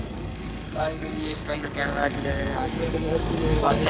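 Low, steady rumble of the Audi Q5 SUV's engine as it crawls up a dirt slope, with faint voices calling out a second in and again near the end.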